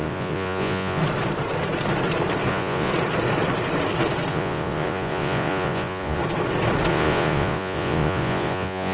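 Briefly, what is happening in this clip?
Heavy rain pouring down in a steady downpour, a constant hiss with a low rumble underneath.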